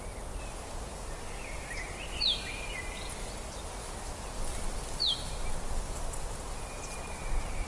Nes Harim, Israel - Lazy spring noon time - sunny, wind comes and goes, some birds and insects active
Lazy spring noon time at a vineyard hidden between the mountains - its sunny and hot, wind comes and goes, some birds and insects are active. it seems like the world was resting for a moment. Recorded with Roland R-05.
9 April 2022, 12:49